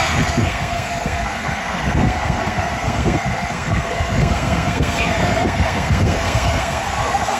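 LNER Class A4 Pacific steam locomotive moving slowly tender-first, a steady hiss of steam over an uneven low rumble.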